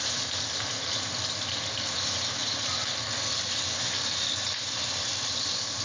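Raw steak sizzling steadily as it starts to sear in a hot frying pan.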